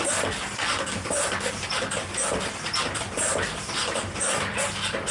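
Mini stepper working under steady stepping: a creak or squeak from the pedals and pistons on each stroke, about two strokes a second.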